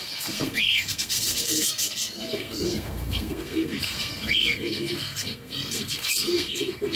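A flock of zebra finches calling in an aviary. Continuous chatter runs under sharp, louder calls that come about every three seconds.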